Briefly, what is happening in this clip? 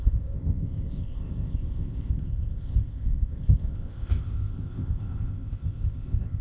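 Electric motor and propeller of a radio-controlled model aircraft flying overhead: a steady, multi-pitched whine whose pitch slowly glides as the plane passes.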